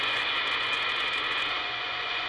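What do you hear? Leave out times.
CB radio receiver hissing with band static on an open channel between transmissions.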